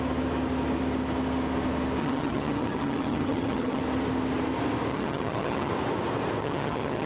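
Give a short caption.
Cummins ISM six-cylinder diesel engine of a grapple dump truck running steadily.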